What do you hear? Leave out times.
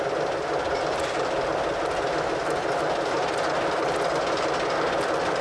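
ČSD class T 435 'Hektor' diesel locomotive running under load as it hauls freight wagons past, its engine sound building steadily louder.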